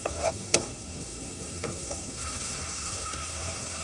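Diced bacon frying in a nonstick pan on a portable gas camp stove, with a steady sizzle, while a slotted spatula stirs it and clicks against the pan a few times in the first two seconds.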